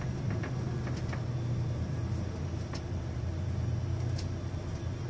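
Bus engine running steadily, a low drone heard from inside the passenger cabin, with a few light clicks.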